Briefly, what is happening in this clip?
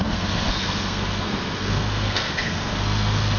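Dodge Challenger SRT Hellcat's supercharged 6.2-litre V8 running at low speed with its mid-mufflers deleted and the exhaust straight-piped through, a deep, steady exhaust rumble.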